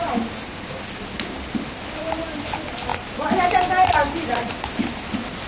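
A voice sounds briefly at the start and again, louder, about three and a half seconds in, over scattered small clicks and taps of a screwdriver on a metal valve body and its screws.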